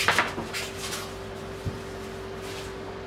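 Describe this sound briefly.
Plastic bidet toilet seat clicking and knocking as it is handled and fitted onto a ceramic toilet bowl, in several short bursts of clicks, over a steady low hum.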